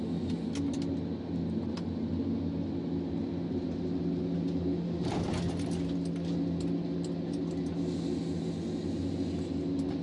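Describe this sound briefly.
John Deere 1270G harvester running steadily, its diesel engine and hydraulics heard from inside the cab, while the H480 head fells and feeds a tree. Scattered clicks and cracks.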